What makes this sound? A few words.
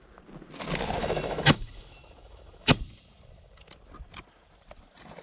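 shotgun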